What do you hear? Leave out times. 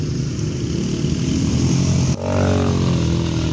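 Small ATV engines of up to 250 cc revving up and easing off again and again as several quads ride one after another through mud.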